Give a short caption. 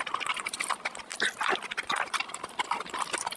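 Close-miked chewing of a mouthful of curry and rice, with irregular wet smacks and mouth clicks.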